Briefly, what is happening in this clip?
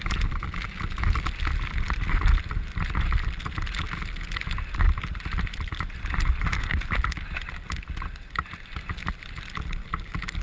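Bicycle ridden over a snow-covered forest trail.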